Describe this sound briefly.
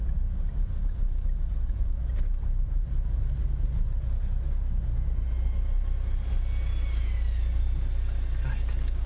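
Car interior noise while driving slowly.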